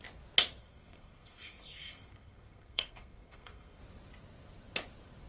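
Marker pens being handled and capped: three sharp clicks about two seconds apart, the first the loudest, with fainter ticks and a brief rustle between them.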